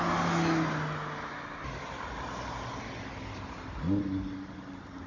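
Audi R8 V10 Performance's naturally aspirated 5.2-litre V10 running at low speed as the car rolls along, with one short rising rev about two-thirds of the way in, then steady low running.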